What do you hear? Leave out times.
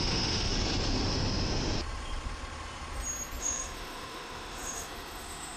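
BNSF diesel freight locomotives and a double-stack train passing close on a curve.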